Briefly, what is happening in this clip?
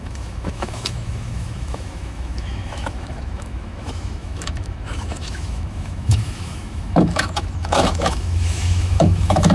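Hammer striking the rusted steel sill of a Talbot Express campervan.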